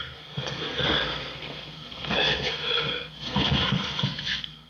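A few faint sniffs and breaths, spaced a second or so apart, from a person sniffling after eating food doused in very hot sauce.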